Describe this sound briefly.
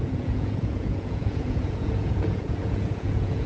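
Steady, deep rumble of a ferry's engines while the ship is underway, heard from on board.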